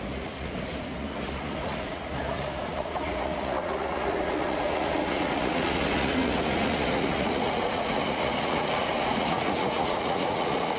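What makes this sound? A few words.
freight train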